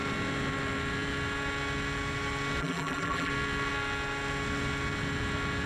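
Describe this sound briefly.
Electric motor and propeller of a small EPP foam FPV airplane in flight, picked up by its onboard camera: a steady whine holding a fairly even pitch, over a low rush of wind across the microphone.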